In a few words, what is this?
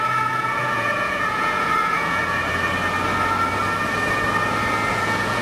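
ambulance siren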